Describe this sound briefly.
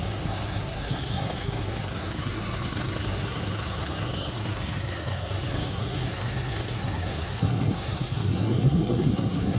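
John Deere 5105's three-cylinder diesel engine running steadily under load while the tractor pulls a tined cultivator through the soil.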